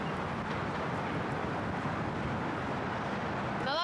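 Steady roar of strong wind buffeting the microphone, mixed with road traffic, with no distinct events.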